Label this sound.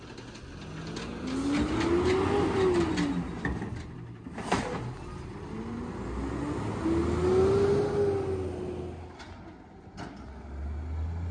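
garbage truck engine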